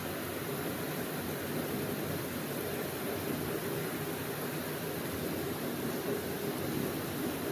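Heavy rain pouring down steadily, an even hiss of downpour.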